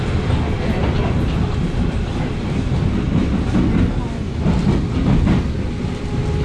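Tokyo Metro Hibiya Line subway train running, heard from inside the car: a steady rumble of wheels on rails with clicks over the rail joints, several of them coming close together a little past the middle.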